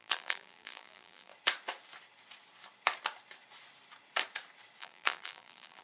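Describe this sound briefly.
A deck of tarot cards being shuffled by hand.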